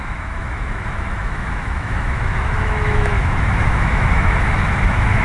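Wind buffeting the microphone: an uneven low rumble with a hiss over it, slowly building.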